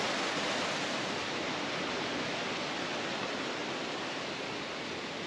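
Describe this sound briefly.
Steady rush of stream water running over rocks.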